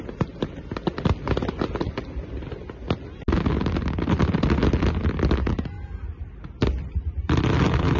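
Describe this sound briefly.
Fireworks going off in a rapid string of sharp bangs and pops.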